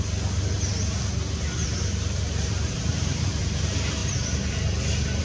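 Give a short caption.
Outdoor ambience: a steady low rumble.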